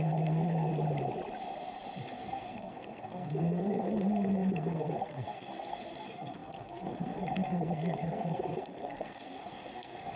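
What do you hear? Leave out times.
Scuba diver breathing through a regulator underwater.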